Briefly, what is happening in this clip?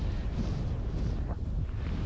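Wind rushing over the camera microphone as a skier descends fast through deep powder, mixed with the skis pushing through the snow and repeated thuds as they turn.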